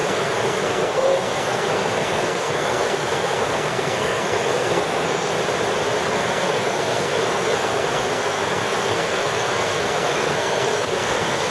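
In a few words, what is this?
rapids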